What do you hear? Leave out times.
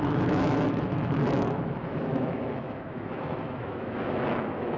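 Loud jet noise from a USAF F-35A Lightning II's single Pratt & Whitney F135 turbofan at high power as it passes low after takeoff and climbs steeply away.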